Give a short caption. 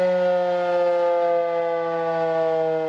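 Federal Signal Model 5 electromechanical warning siren sounding a steady tone during its test.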